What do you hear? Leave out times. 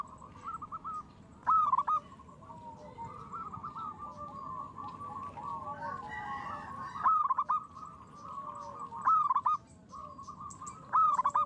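Zebra dove (perkutut) singing.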